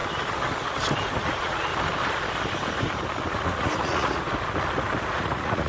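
Car driving on a rough road, heard from inside the cabin: a steady mix of road and engine noise with a few light knocks.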